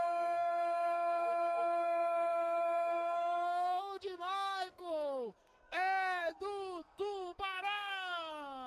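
A male Brazilian TV commentator's drawn-out goal cry, "Gol!", held loud at one steady pitch for about four and a half seconds. It breaks into a run of short shouted calls, then a long note that slides steadily down in pitch near the end.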